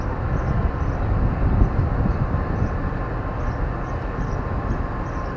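DR1A diesel multiple unit's engine running steadily, heard through an open carriage window: a low rumble with a constant hum. Faint high chirps repeat about twice a second over it.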